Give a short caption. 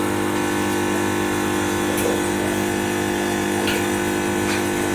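Steady electric hum of an aquarium pump running, with a light wash of water noise and a few faint ticks.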